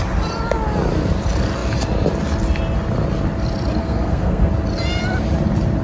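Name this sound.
kitten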